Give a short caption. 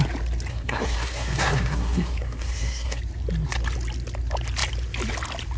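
Water splashing and sloshing in irregular bursts over a steady low rumble, with a few short vocal sounds.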